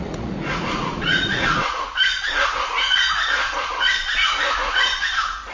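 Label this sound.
bird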